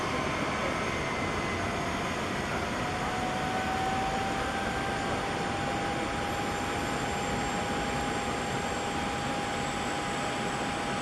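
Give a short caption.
Boeing E-4B's four General Electric CF6 turbofan engines running at taxi power: a steady jet rumble and hiss with whining tones that slowly shift in pitch.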